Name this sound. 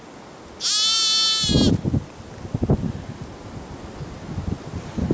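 lamb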